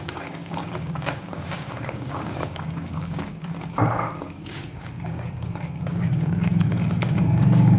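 Silicone spatula stirring and scraping thick egg halwa against a steel pot as it is roasted with khoya, with soft irregular knocks and scrapes. A low hum grows louder in the second half.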